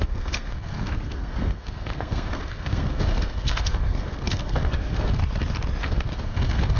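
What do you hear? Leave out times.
Mountain bike ridden fast over rough dirt and gravel, heard from a camera mounted on the rider or bike: wind buffeting the microphone under a constant rattle and clatter of the bike and tyres.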